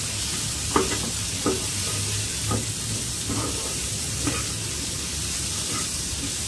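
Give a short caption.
Spatula stirring spiced boiled peas in a nonstick frying pan over a low gas flame.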